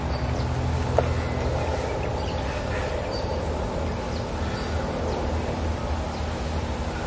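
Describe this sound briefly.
Outdoor forest ambience.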